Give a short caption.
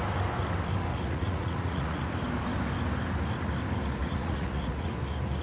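Outdoor ambience.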